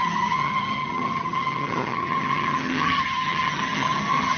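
Pickup truck spinning donuts: its rear tyres squeal in one steady, loud screech while the engine revs up and down underneath.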